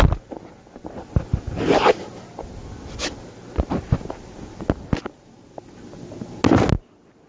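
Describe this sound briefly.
Handling noise of paper sheets and the recording phone: irregular rustles, scrapes and sharp knocks.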